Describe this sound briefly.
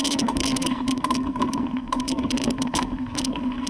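Mountain bike rolling over a loose gravel road, picked up by an action camera riding along: a steady hum of road rumble with constant rattling and crackling clicks of stones and bike parts.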